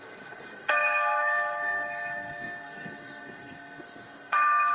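Large bronze church bell struck twice by hand, its clapper swung against the rim. Each stroke rings on and fades slowly. The strikes come about three and a half seconds apart, the second a little louder.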